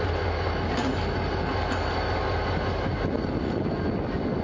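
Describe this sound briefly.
EMD GT22CW diesel locomotive, its two-stroke 645 engine running with a steady low drone as it hauls container flat wagons slowly past, with a steady high wheel squeal.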